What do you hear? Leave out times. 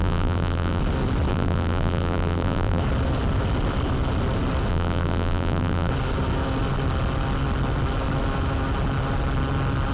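Yuneec Q500+ quadcopter's electric motors and propellers buzzing steadily and loud, a dense multi-toned whine heard close up as the drone descends.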